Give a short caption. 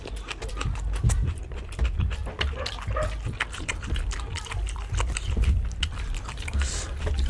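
People eating chole bhature: wet chewing and lip-smacking over a dense run of small clicks, with squelches as fried bhatura is torn and dipped in chickpea curry.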